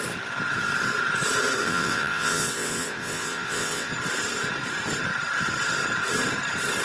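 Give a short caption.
Wood lathe running while a turning tool cuts and scrapes the spinning wood: a steady high whine over rough, uneven scraping.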